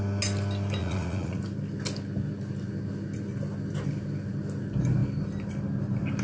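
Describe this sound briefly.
Metal forks clinking and scraping on plates during a meal, scattered sharp clicks, with chewing in between. A steady low hum runs underneath.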